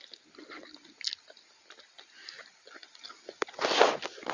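Close-up eating sounds of a mouthful of spaghetti being bitten and chewed: soft wet chewing with small clicks and smacks, and one loud breathy rush about three and a half seconds in.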